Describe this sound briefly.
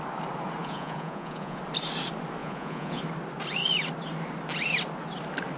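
Songbirds calling over a steady outdoor rush.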